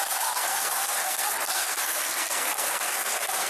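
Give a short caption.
Studio audience applauding and laughing: steady clapping throughout.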